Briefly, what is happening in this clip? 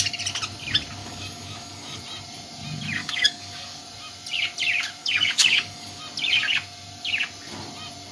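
Budgerigars chirping and warbling in quick, irregular runs of short high calls, over a faint steady hum.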